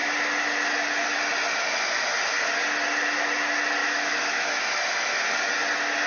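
Handheld embossing heat gun blowing steadily: a rush of air over a steady hum, drying freshly applied chalk paste.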